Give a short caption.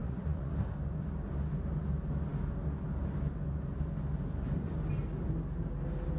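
ER2 electric train running, heard inside the passenger car: a steady rumble of wheels on rails with a low hum.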